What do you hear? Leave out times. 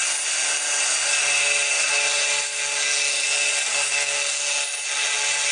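Milwaukee Fuel cordless drill spinning a reaming bit under light pressure, cutting into a metal part. It runs in bursts.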